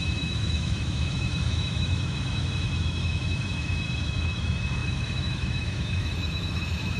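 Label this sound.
train horn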